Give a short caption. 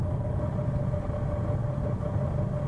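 Vectrix VX-1 electric maxi-scooter riding, its straight-cut reduction gear giving a steady whine that dips slightly in pitch mid-way, over a low rumble. A few light ticks come through.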